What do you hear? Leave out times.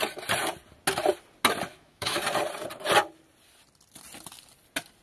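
Shovel scraping and scooping wet mortar in a metal basin and working it onto a roof, in repeated rough strokes that come in runs with short pauses.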